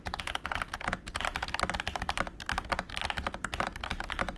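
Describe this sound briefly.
Fast typing on a Gamakay LK67 65% mechanical keyboard with Gateron Pro Yellow linear switches, an aluminium plate and a PE foam mod: a dense run of keystrokes with a top-out clack on the upstroke, which the owner puts down to the Pro Yellows.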